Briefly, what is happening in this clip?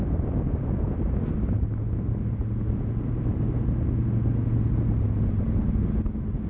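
Small-block Chevy V8 with a Flowmaster exhaust, driving a 1986 Monte Carlo SS at road speed, heard from beside the rear wheel with tire and wind noise.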